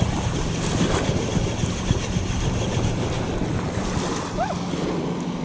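Wind buffeting the camera microphone in uneven gusts, easing near the end, over a steady low drone from a motorboat on the river.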